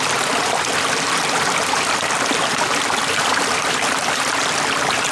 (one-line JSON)
{"title": "Walking Holme downstream", "date": "2011-04-18 11:44:00", "description": "The stream winds its way to a small stone bridge", "latitude": "53.54", "longitude": "-1.84", "altitude": "348", "timezone": "Europe/London"}